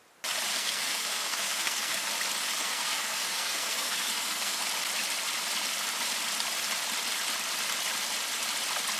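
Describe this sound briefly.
Small woodland stream falling over a mossy rock step.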